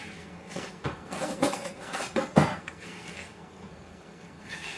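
Clatter of cookware and utensils being handled: a run of knocks and clinks in the first three seconds, the loudest about two and a half seconds in.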